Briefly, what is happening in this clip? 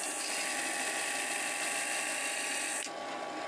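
Kodak Carousel S slide projector running with a steady fan hum.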